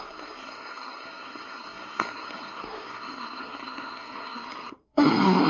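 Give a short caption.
C.Crane CCRadio SW portable radio hissing with static on an empty frequency at the bottom of the AM medium wave band.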